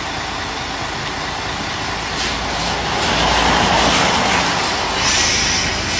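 Coach bus engine idling with a steady low rumble, swelling louder for a second or two about halfway through. A brief high hiss follows near the end.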